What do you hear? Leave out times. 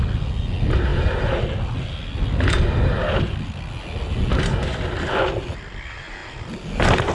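Dirt jump bike rolling over packed dirt trails and jumps, heard from a camera on the bike: a constant heavy rumble of tyres and wind on the microphone, broken by several sharp knocks from landings and bumps.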